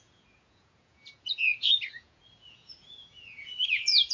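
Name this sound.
bird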